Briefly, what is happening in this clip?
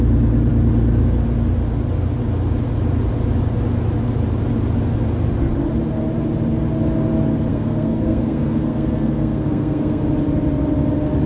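Mercedes-Benz Citaro G articulated bus's OM906hLA six-cylinder diesel engine running while the bus drives, its note swelling and easing as the load changes.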